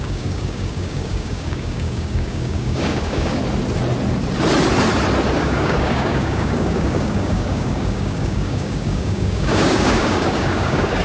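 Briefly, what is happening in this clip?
Wind buffeting the phone's microphone in a deep, steady rumble over the wash of breaking surf. Four louder rushing surges come and go.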